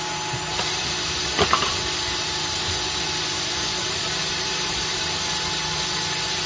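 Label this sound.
table saw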